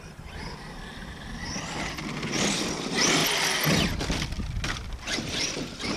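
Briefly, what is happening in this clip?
Large 8S electric RC truck speeding up, its brushless motor whine rising.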